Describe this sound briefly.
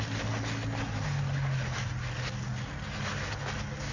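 An engine running steadily.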